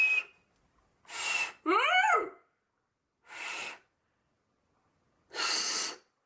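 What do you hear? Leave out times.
Failed finger-whistle attempts.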